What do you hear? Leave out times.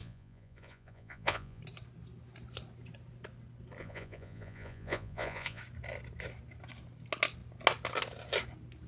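Scissors snipping through a stiff plastic blister pack and its card backing, in many short cuts with crinkling of the plastic.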